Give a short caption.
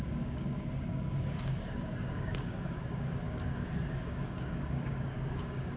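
Steady low background rumble with a few faint, scattered clicks.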